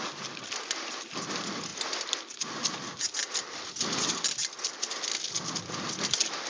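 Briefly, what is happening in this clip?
Mountain bike rolling fast downhill on a dirt trail: the tyres crunch over dirt and gravel.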